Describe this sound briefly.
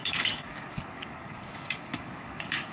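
Dry twigs and branches snapping and crackling irregularly among rustling brush as someone moves through dense pine undergrowth, with several sharper cracks.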